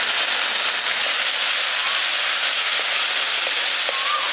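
Onion-tomato masala with ground spices frying in oil in a kadai, sizzling steadily, with a few light scrapes of a wooden spatula near the end.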